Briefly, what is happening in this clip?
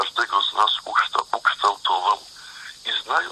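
Only speech: a voice talking with a few short pauses, with the thin, narrow-band sound of a radio broadcast or phone line.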